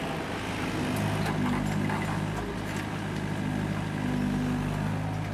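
Doosan DX55W wheeled excavator's diesel engine running steadily as the bucket digs, growing louder for a stretch about half a second in and again near the end. A few light knocks from the brick rubble and soil.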